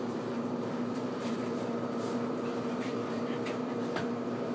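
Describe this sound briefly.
A steady mechanical hum with a few faint clicks over it.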